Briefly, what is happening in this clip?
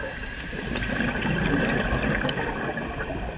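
A scuba diver breathing through a regulator underwater: a hiss on each inhale alternating with a bubbling rush on each exhale, over and over. A steady thin high tone runs underneath.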